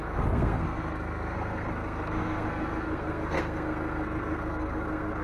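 Heavy diesel engine idling steadily, with a low thud about half a second in.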